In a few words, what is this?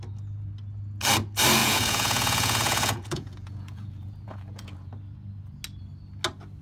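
air wrench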